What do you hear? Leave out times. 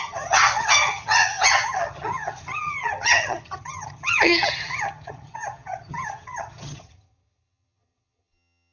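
Newborn White Swiss Shepherd puppies whimpering and squeaking.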